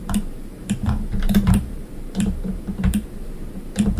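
Computer keyboard keys and mouse buttons clicking in irregular short taps, often in quick pairs, about three or four a second, as Blender shortcuts are pressed.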